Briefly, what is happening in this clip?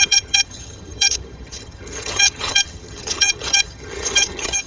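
Metal detector giving short, buzzy target beeps, repeated irregularly, some singly and some in quick clusters of two or three, as it sounds off on a buried metal target.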